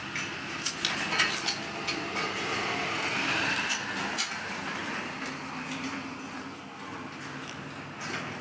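Irregular metal clinks and rattles, the loudest about a half to one and a half seconds in, over steady barn noise: cattle shifting in steel headlock stanchions and a hand-held tissue sampling applicator being worked at a cow's ear.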